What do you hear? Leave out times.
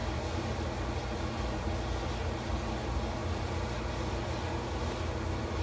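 Farrier's forge running: a steady, even rushing noise over a strong low hum, with no breaks or strikes.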